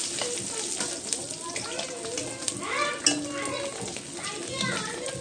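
Katla fish pieces frying in hot oil in a metal wok, sizzling steadily. A metal spatula clicks and scrapes against the wok as the pieces are turned and lifted out.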